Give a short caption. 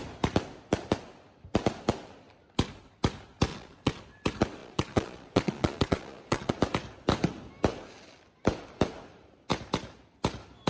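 A 267-shot "Nuclear Man" consumer firework cake firing shot after shot.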